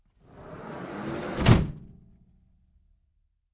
Sound effects > Vehicles
Ford 115 T350 - Side door sliding shut (from interrior)
Subject : Recording a Ford Transit 115 T350 from 2003, a Diesel model. Date YMD : 2025 August 08 Around 19h30 Location : Albi 81000 Tarn Occitanie France. Weather : Sunny, hot and a bit windy Processing : Trimmed and normalised in Audacity. Notes : Thanks to OMAT for helping me to record and their time.
T350, 2003-model, SM57, August, 2003, FR-AV2, Single-mic-mono, 115, Tascam, Ford, Van, Mono, Old, A2WS, France, 2025, Vehicle, Ford-Transit